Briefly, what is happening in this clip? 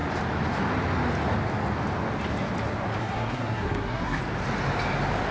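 Steady street traffic noise with a low engine rumble.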